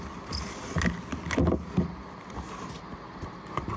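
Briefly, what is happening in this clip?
Cardboard shipping box being handled and opened by hand: a few short knocks and scrapes of the cardboard.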